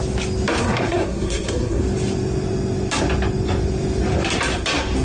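Household clatter: a handful of short knocks and clinks in two groups, about a second in and again from about three to five seconds in, over a faint steady hum.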